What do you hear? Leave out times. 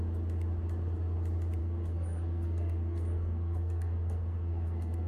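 The boat's engine running steadily under way, a loud, unbroken low drone.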